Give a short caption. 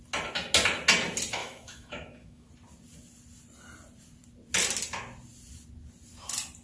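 Hand ratchet wrench clicking as a bolt on a UTV's front suspension is tightened.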